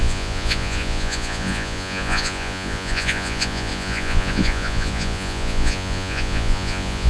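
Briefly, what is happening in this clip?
Underwater sound picked up by a camera submerged in shallow seawater: a steady low rumble of moving water with scattered sharp clicks and crackles.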